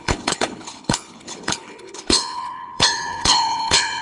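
Rapid string of rifle shots, lever-action rifles firing about one shot every half second, with steel targets ringing after the hits, the ringing building up over the second half.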